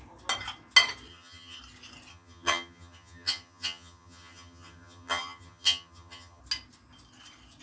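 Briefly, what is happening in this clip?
Metal spoon stirring yogurt mixed with melted ghee, butter and oil in a ceramic plate. It clinks against the plate in about a dozen light, irregular taps.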